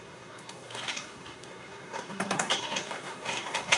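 Small irregular clicks and ticks of a No. 2 Phillips screwdriver seating and turning a screw into a copier's sheet-metal side panel. The clicks start about a second in and come thicker in the second half.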